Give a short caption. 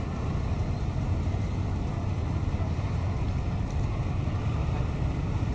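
Boat engine running steadily with a low rumble that holds the same level throughout.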